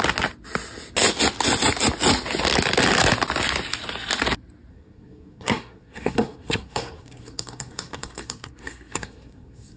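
Kraft-paper mailer being torn open: a dense run of loud paper tearing and crinkling that cuts off abruptly after about four and a half seconds. Then scattered sharp clicks and taps as the plastic pack of highlighters is handled and a highlighter is pulled out.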